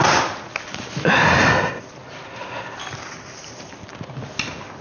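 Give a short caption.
Scattered handling noises as hands work structural wire through pine branches: sharp little clicks, brief scrapes and rustles of needles, irregularly spaced.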